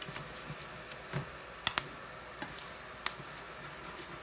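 Wooden spatula scraping and tapping against a nonstick frying pan as an egg is scrambled, over a faint steady sizzle. There are a few sharp taps, the loudest two close together about two seconds in.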